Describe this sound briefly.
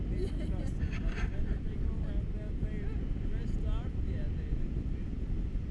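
Wind rushing over an action camera's microphone in paragliding flight: a loud, steady low rumble with occasional short crackles.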